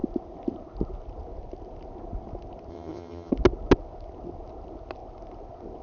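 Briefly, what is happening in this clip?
Muffled underwater noise picked up by a camera held below the surface: a steady dull rush of water with scattered sharp clicks and knocks.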